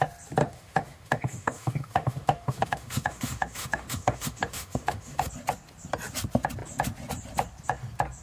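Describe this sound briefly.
A cleaver chopping lemongrass on a thick wooden chopping board.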